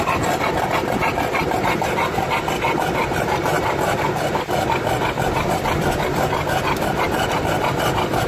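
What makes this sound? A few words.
dog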